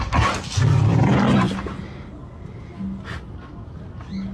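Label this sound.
dog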